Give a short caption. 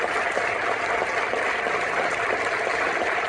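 Concert audience applauding.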